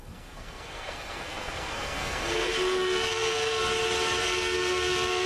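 Steamboat whistle blowing one long chord of several steady tones, starting about two and a half seconds in, over a low rumble and a rising hiss of steam.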